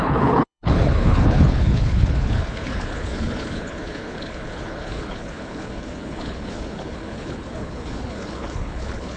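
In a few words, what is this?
wind noise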